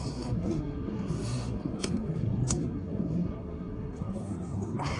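Soft, sticky handling sounds and a couple of faint clicks as chamoy-coated fried pieces are pushed onto a wooden skewer, over a steady low rumble.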